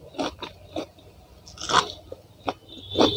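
Close-up mouth sounds of eating Maggi instant noodles with vegetables: a run of soft, separate chewing clicks, the loudest about halfway through. Near the end a thin, steady whistling sound comes in as more noodles are drawn in at the lips.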